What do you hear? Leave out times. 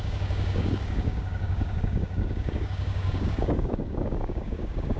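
Motorcycle engine running at low speed with a steady low drone, picked up from the rider's on-bike camera, as the bike rolls slowly and pulls up to a stop.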